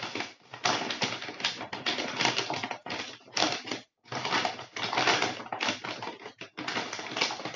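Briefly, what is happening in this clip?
Brown kraft-paper mailer bag crinkling and rustling as it is handled, squeezed and pulled at to open, in irregular bursts with brief pauses.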